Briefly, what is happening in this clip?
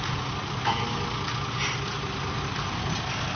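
Loaded Isuzu dump truck's diesel engine working as the truck reverses.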